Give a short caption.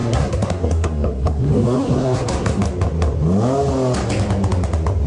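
BMW E30 fitted with a BMW X5's 3-litre inline-six, revved hard from idle in a series of quick throttle blips through its twin-tip exhaust. Each rev rises and falls back, with sharp exhaust pops and crackles on the way down.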